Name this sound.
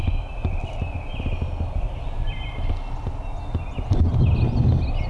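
songbird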